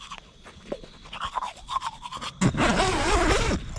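Scratchy rustle of swag canvas and bedding being handled, about a second long, starting a little past halfway, after a few faint ticks.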